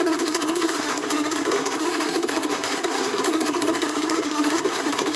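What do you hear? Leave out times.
Kommunar 2M112 drill press spindle running at about 1000 rpm while a milling cutter cuts a keyway in a metal shaft: a steady machine hum with a fast, even chatter from the cutter biting the metal. The speed is low enough that the operator thinks more revs are needed.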